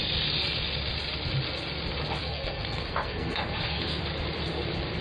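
Butter and canned-tuna oil sizzling in a hot wok, loudest just after the oil is poured in, while a wooden spatula stirs it. Two short clicks of the spatula against the pan come a little past halfway.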